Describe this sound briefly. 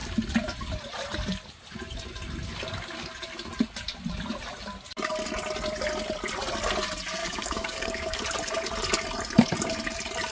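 Water running from a pipe into a large earthenware jar, with splashing and sloshing as clothes are hand-washed in a plastic basin.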